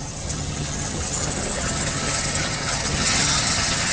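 Thin beef steaks sizzling in a very hot frying pan of olive oil over embers. The sizzle grows louder about one and a half seconds in, over a steady low rumble.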